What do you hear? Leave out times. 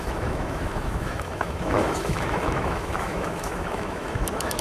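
Mountain bike with 27.5-plus tyres rolling over a dirt trail, heard from a camera on the rider: a steady low rumble of tyres and wind on the microphone.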